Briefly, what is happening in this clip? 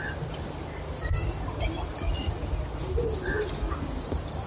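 A small bird calling over and over.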